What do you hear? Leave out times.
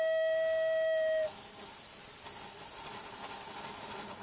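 Small steam locomotive's whistle sounding a crossing signal.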